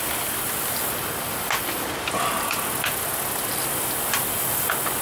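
A few sharp, irregular clicks and taps of a screwdriver working the tight terminal screws of a new AC contactor, the loudest about one and a half seconds in, over a faint steady hiss.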